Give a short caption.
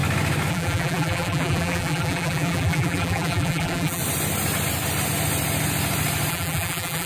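Band sawmill running steadily, its blade cutting lengthwise through a small teak log: a constant low machine hum under a sawing hiss.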